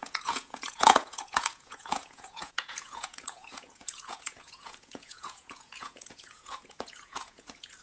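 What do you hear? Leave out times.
Close-miked chewing and crunching of bulb-shaped candies bitten off a string: a steady run of small crackly bites.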